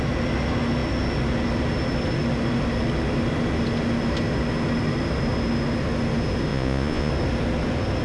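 Steady cockpit noise of an ATR turboprop airliner on final approach with gear down and flaps 30: an even drone of engines, propellers and airflow, with a low hum and a faint high whine.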